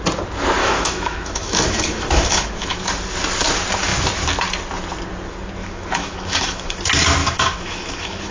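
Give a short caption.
Kitchen scissors snipping through a fish's spines and skin while gloved hands tear and handle the fish in a sink: scattered clicks, crunches and rustles.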